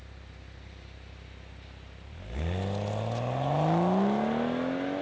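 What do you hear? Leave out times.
BMW F10 535i's turbocharged inline-six through a Dinan stainless steel free-flow exhaust. It gives four quick throttle blips from idle, each rising sharply and falling back.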